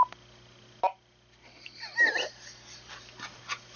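Cordless phone handset key beeps: a short steady beep just after the start and a click with a beep about a second in. About two seconds in comes a brief wavering sound, followed by scattered small clicks.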